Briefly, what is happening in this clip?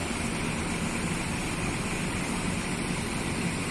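Diesel engines of intercity coaches idling: a steady low rumble.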